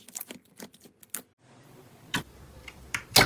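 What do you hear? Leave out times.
Hands stretching and kneading slime, giving a dense run of fast small clicks and crackles.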